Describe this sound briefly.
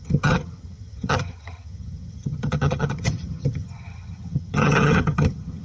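Sharpie permanent marker scratching across printed paper in irregular strokes, some short and quick.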